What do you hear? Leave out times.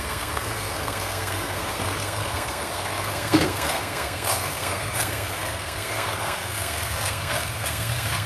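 Chow mein of moringa noodles and vegetables sizzling in a wok as it is stirred and tossed with a silicone spatula, with scattered taps and scrapes of the spatula against the pan.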